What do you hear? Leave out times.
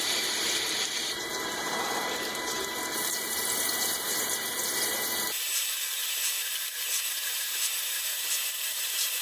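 Lathe cutting threads on a steel shaft under flood coolant, a steady machine run with a high whine.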